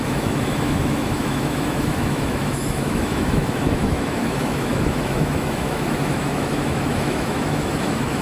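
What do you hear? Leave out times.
Steady rumble of factory machinery running on a rotational-moulding shop floor, unbroken throughout, with a low hum and a thin high whine under it.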